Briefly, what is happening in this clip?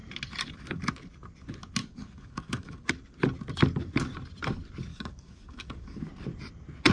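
Irregular small clicks and knocks of hard plastic and metal parts being handled, as the small black plastic clamp pieces of a drain auger's cable clamp are worked into their slots.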